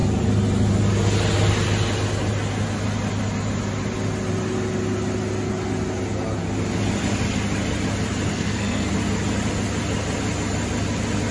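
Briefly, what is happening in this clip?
Timesaver single-belt wide belt sander with a 20 hp motor running, a steady mechanical hum with the feed conveyor moving.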